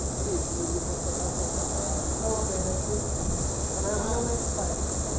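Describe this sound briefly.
Moran tugboat's diesel engines running with a fast, steady low throb as the tug pushes against a cruise ship's hull, over a continuous high hiss.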